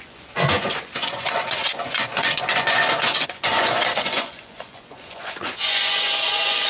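Clicks and metal clatter as the lid clamps of an air pressure pot are worked, then a steady hiss of compressed air filling the pot, which is being brought up to about 20 PSI to pressurise a freshly poured plaster investment mold.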